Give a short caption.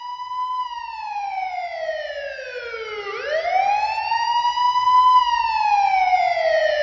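Police car siren in a slow wail.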